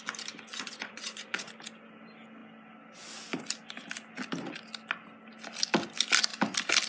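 A spoon stirring glue and shaving cream in a clear plastic tub, mixing a fluffy slime base: irregular scrapes and clicks of the spoon against the tub, sparser around the middle and busiest near the end.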